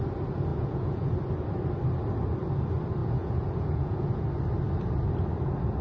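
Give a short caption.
Steady low road and wind noise inside the cabin of a Tesla Model Y electric car cruising at motorway speed: tyre rumble on the asphalt and wind over the body, with no engine note.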